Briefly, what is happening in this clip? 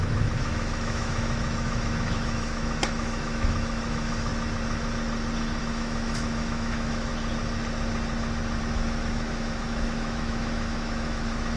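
Windscreen crack-repair unit's pump running with a steady hum, drawing through its hose to clean out the crack before the resin is injected. A few light knocks over it.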